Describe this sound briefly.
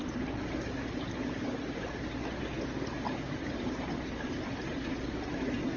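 Steady trickling of running water.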